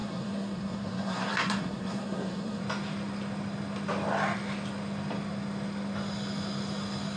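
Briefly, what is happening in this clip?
Metal cookware clattering on a gas hob.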